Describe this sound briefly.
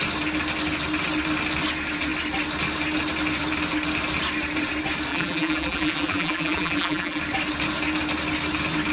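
Large toolchanger 3D printer printing a Benchy at high speed: stepper motors whirring and buzzing in quick, ever-changing strokes as the print head darts back and forth, over a steady hum.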